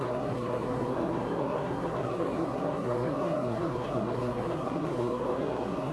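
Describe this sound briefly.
Aquarium pump running: a steady low electric hum with a soft rushing hiss over it.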